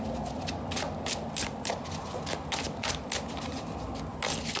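A deck of tarot cards being shuffled by hand, with irregular light clicks of cards slipping against one another and a denser flurry near the end.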